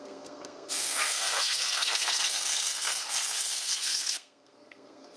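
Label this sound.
air blow gun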